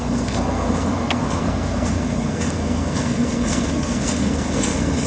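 Diesel locomotive running with a steady low drone, with light clicking over it.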